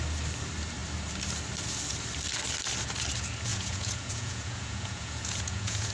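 Sheets of yellow pad paper rustling and flapping as they are handled and held up, loudest about two and a half seconds in, over a steady low background hum.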